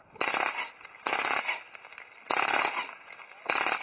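Suppressed AR-type rifle fired in four short bursts of rapid shots, about a second apart.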